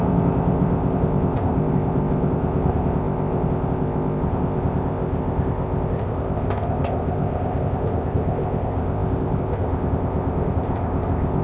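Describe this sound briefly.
Steady cabin noise of an Airbus A350-900 in flight, a constant rush with a low hum.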